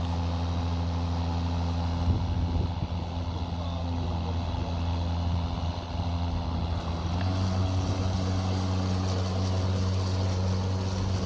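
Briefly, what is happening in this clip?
DeWalt 20V brushless self-propelled cordless lawn mower running: a steady electric whir and hum from its motor and spinning blade.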